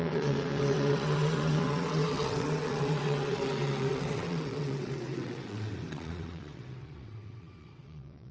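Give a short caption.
Pulling truck's engine running hard at high revs as it drags a weight-transfer sled.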